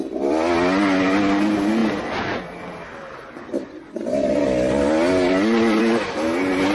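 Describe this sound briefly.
Yamaha YZ490 two-stroke single-cylinder engine being ridden hard, the revs rising and falling as the throttle is opened and shut.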